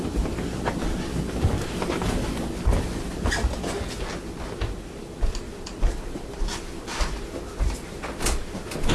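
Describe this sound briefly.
Footsteps and small knocks and clicks of a person moving about a room, with a door being handled.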